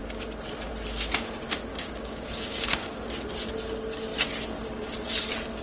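Thin metal BGA reballing stencil plates rattling and clinking against each other as a stack of them is shuffled through by hand, in a series of short, irregular rattles.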